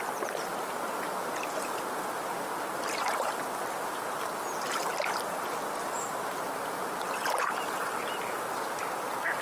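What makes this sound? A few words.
bird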